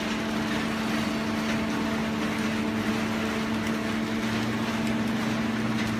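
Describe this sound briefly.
Fully automatic horizontal hydraulic baler running.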